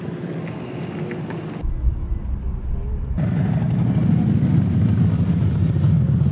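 Roadside traffic noise: a vehicle engine running, louder and steadier in the second half, with a short deep rumble about one and a half seconds in.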